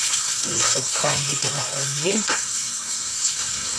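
Diced onions sizzling in oil in a frying pan, with a few sharp knocks of a wooden spatula against the pan.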